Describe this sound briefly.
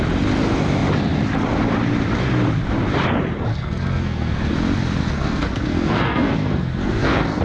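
Husqvarna FC 250's single-cylinder four-stroke engine revving up and down repeatedly through the gears as the bike accelerates and slows on a motocross track, heard close up from an onboard camera.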